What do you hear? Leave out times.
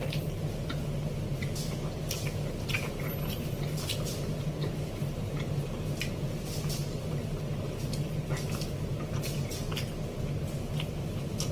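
Close-up chewing of bread: irregular wet mouth clicks and smacks throughout, over a steady low hum.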